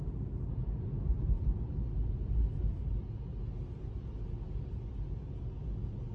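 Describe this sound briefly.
Steady low rumble of tyre and road noise from a Tesla driving on a rain-wet road, heard inside the cabin, with faint ticks now and then.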